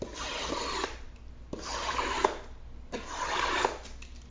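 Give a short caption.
Crinkly plastic shrink wrap being torn off sealed trading-card boxes and crumpled, with cardboard boxes being handled and a box lid opened.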